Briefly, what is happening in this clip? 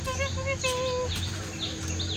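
Farmyard animal and bird calls.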